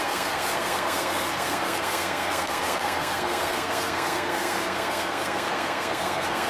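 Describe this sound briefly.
Whiteboard eraser rubbing across a whiteboard in quick back-and-forth strokes, wiping off marker writing.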